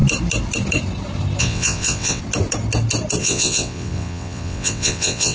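Small ratcheting handle clicking in quick runs of about five clicks a second, with two short pauses, as it screws a threaded insert into a broken-bolt hole in an engine cylinder head.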